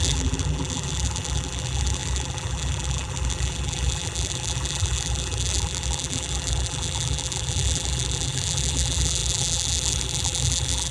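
TIG welding arc on a thin-wall titanium tube, with filler rod fed in tiny dabs: a steady low hum with an even hiss above it.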